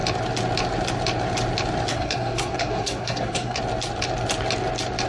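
Small metal lathe running while a twist drill in the tailstock chuck bores through the centre of a spinning bolt. It gives a steady motor hum with a sharp, regular tick about five times a second.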